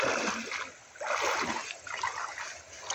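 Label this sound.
water splash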